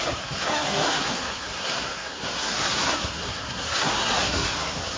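Small waves breaking and washing up on the shore, the sound swelling and fading every second or two, with wind buffeting the microphone.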